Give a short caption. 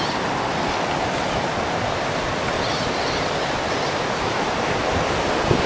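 Steady rushing noise of river water mixed with wind on the microphone.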